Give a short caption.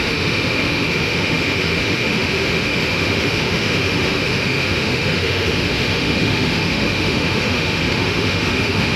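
Portable sawmill running steadily: an engine's fast low drone under a constant high whine that holds at one pitch.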